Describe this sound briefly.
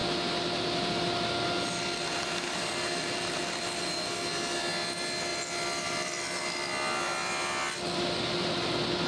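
Table saw running with its blade tilted, making two bevel cuts along the edges of a wooden board.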